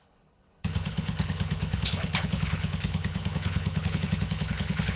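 Four-stroke Regulmoto Grido scooter engine idling through a replica Akrapovič straight-through muffler, with a fast, even exhaust pulse. The sound comes in abruptly about a second in.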